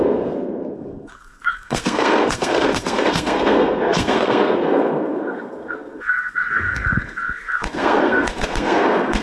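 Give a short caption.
Shotgun shots fired in quick volleys by several hunters, about a dozen in all, each trailing off in a long echoing rumble.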